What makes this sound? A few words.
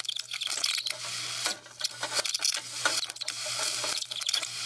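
electric arc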